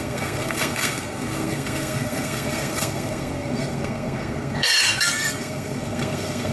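Kitchenware clattering: two quick metallic knocks about four and a half seconds in, ringing briefly, over a steady low hum with a few faint clicks.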